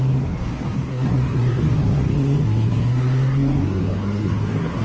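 Motor vehicle engine running close by at a steady idle, a low even hum over general street traffic noise.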